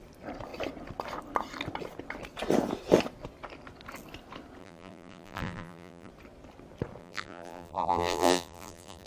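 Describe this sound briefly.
Close-miked eating: wet chewing and crunching of big dumplings and green onion kimchi, coming in repeated bursts.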